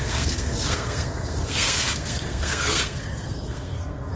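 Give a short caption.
Dry, gritty sand-and-dirt blocks crushed and crumbled by hand, with loose grit and dust pouring and scattering onto a dusty floor: crunchy, grainy rustles that come in repeated bursts.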